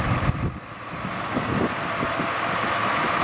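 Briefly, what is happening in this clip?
The truck's engine runs steadily, driving the hydraulics of a National N80 crane as its boom is swung and extended, with a steady high whine over the engine. The sound drops briefly a few times as the crane controls are worked.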